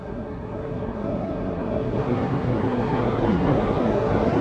Vila Franca de Xira, Portugal - tube resonance
recorded inside a metallic ventilation tube while the train passes by. recorder:M-audio Microtrack+ Canford Audio MS preamp, microphone Akg- blue line with hyper cardioid capsule
11 April, 16:47